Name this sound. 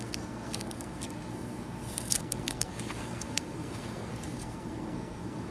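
tape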